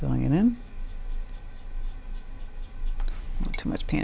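Watercolour brush strokes scratching softly across textured watercolour paper as thin lines are painted, over a steady low electrical hum. A brief rising 'mm' is voiced just after the start.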